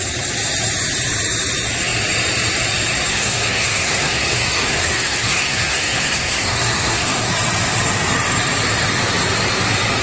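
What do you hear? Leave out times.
Turboprop airliner engine running on the ground: a loud, steady, even roar with a thin high whine over it.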